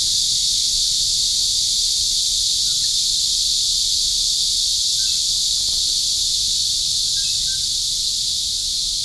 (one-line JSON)
{"title": "中路復育公園, Taoyuan Dist. - under the tree", "date": "2017-07-05 17:09:00", "description": "Cicadas and birds, under the tree", "latitude": "24.96", "longitude": "121.29", "altitude": "117", "timezone": "Asia/Taipei"}